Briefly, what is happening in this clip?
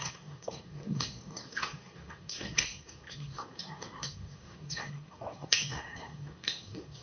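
Close-up sounds of eating chicken biryani by hand: wet chewing and lip smacks with irregular clicks, and fingers squishing and mixing the rice on the plate.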